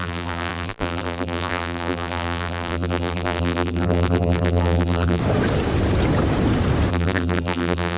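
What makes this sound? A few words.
thunderstorm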